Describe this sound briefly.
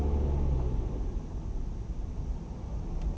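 Heard from inside a car.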